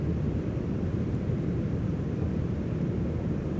Parques Nacional Yendegaia, Magallanes y la Antártica Chilena, Chile - storm log - the watershed
Rockwell Kent Trail wathershed, wind SW 20 km/h, ZOOM F1, XYH-6 cap
Almost 100 years ago the artist and explorer Rockwell Kent crossed the Baldivia Chain between Seno Almirantazgo and the Beagle Channel via the Lapataia Valley. His documentation* of the landscape and climate is one of the first descriptions of this passage and serves as an important historic reference.
The intention of this research trip under the scientific direction of Alfredo Prieto was to highlight the significance of indigenous traces present in Tierra del Fuego, inter-ethnic traces which are bio-cultural routes of the past (stemming from the exchange of goods and genes). In particular, we explored potential indigenous cultural marks that Rockwell Kent described, traces that would connect the ancestors of the Yagán community with the Kawesqar and Selk’nam in the Almirantazgo Seno area.
*Rockwell Kent, Voyaging, Southward from the Strait of Magellan, G.P. Putnam’s Sons/The Knickerbocker Press, 1924
Región de Magallanes y de la Antártica Chilena, Chile, 24 February 2021